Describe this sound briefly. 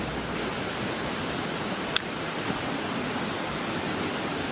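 Steady rush of a mountain creek running high with early-summer snowmelt.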